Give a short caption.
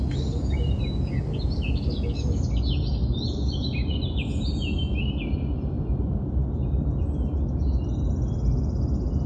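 Many small birds chirping and twittering over a steady low background rumble.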